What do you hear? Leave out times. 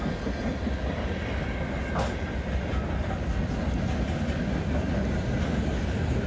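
Freight train of tank cars and covered hoppers rolling past: a steady rumble of steel wheels on rail.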